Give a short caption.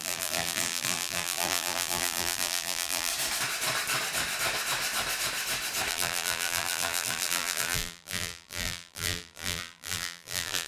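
Sandpaper rubbed by hand along an old wooden knife handle, a scratchy rasp.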